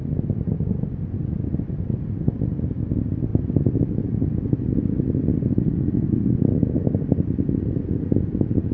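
Low, steady rocket rumble full of crackles from the Falcon 9 first stage's nine Merlin engines firing during ascent.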